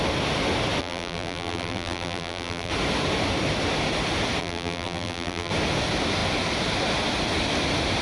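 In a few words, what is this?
waterfall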